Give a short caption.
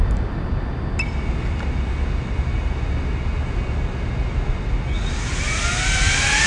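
Wind rumbling on the microphone.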